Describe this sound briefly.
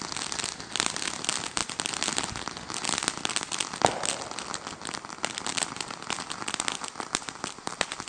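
Ground fountain fireworks.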